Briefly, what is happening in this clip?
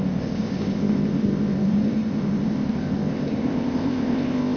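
Ford Super Duty pickup's diesel engine under full load pulling a weight-transfer sled.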